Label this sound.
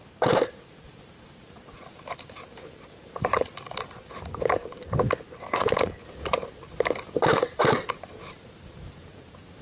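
footsteps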